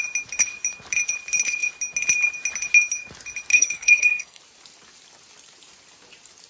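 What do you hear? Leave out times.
A small metal bell, such as a hiker's bear bell, jingling with each step while walking.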